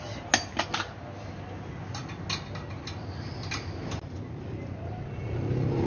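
Scattered light metallic clicks and clinks as a bolt and a hand tool are worked at a bicycle's front fork, the bolt being unscrewed and taken off. A low rumble swells near the end.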